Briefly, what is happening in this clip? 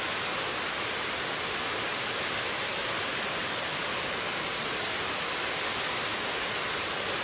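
Mountain stream rushing over rocks and a small waterfall: a steady, even rush of water.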